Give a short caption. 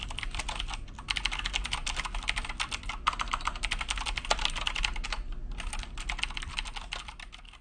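Typing on a computer keyboard.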